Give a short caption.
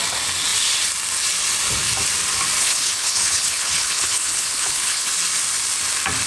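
Chopped tomatoes, onions and spices frying in hot oil in a nonstick pan while a wooden spatula stirs them: a steady sizzling hiss.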